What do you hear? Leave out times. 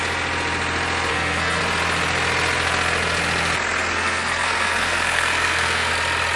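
Farmtrac 45 tractor's diesel engine running steadily under load while pulling a plough, with a few abrupt jumps in level and tone.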